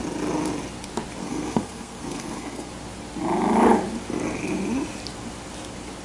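Young puppies play-fighting, giving small low growls in several short spells, the loudest about three and a half seconds in.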